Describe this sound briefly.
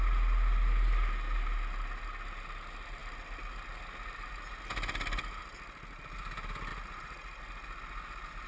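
Go-kart engine running hard on track, heard from onboard, with wind buffeting the microphone.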